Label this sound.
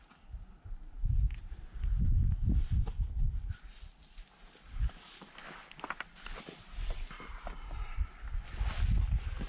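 wind noise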